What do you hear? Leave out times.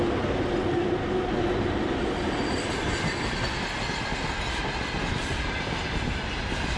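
A VL80S electric locomotive and the long freight train of gondola and hopper wagons behind it passing close by, the wheels clattering over rail joints in a steady rumble.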